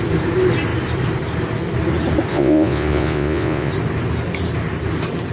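Domestic pigeons cooing, with one louder low coo about two and a half seconds in. Faint, thin, high chirps repeat throughout.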